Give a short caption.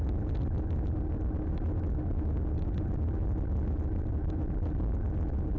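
Electric scooter riding, heard from a camera mounted on the scooter: loud, steady rumble of wind and road vibration on the microphone, with a steady hum running underneath and faint scattered rattles.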